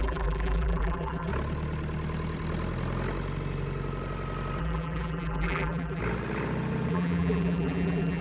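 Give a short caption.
Perkins 4.236 four-cylinder diesel engine running at a steady idle.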